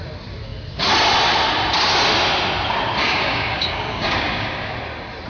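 Racquetball rally: the hard rubber ball is struck by racquets and hits the court walls. There are four sharp cracks, about a second apart, starting about a second in, each ringing out in the enclosed court's echo.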